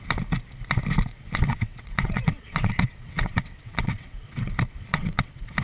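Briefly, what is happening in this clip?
Horse galloping on grass, heard from the saddle.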